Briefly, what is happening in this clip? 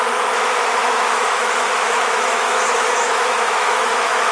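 A swarm of honeybees buzzing: a dense, steady hum of many bees flying around the cluster, the sound of a colony swarming out of its crowded hive with a new queen.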